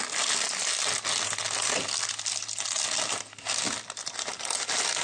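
Clear plastic bag crinkling and rustling as hands handle and open it to get at the small parts inside, in irregular crackles with a short pause a little past the middle.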